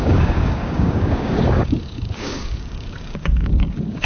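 Wind buffeting the microphone of a camera riding on a moving bicycle, with a low rumble of riding noise that eases off about two seconds in. A few sharp clicks come near the end.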